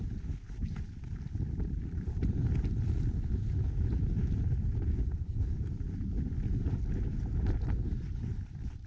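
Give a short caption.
Wind buffeting a GoPro HERO5's microphone during a fast downhill ski run: a loud, steady rumble and rush.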